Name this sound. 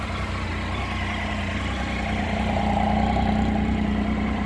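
motorcycle engine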